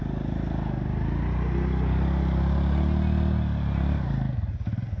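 Small automatic scooter's engine revving under load as it rides out of muddy flood water, its pitch and loudness rising until it eases off about four seconds in.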